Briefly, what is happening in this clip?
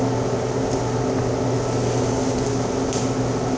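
A steady machine hum with hiss, like a fan or ventilation unit running. Over it come four faint, light taps, spread out, as shoes are handled and set down on a concrete floor.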